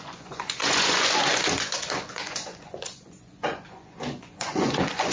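Plastic packaging crinkling and rustling as it is handled, with scissors snipping through cardboard.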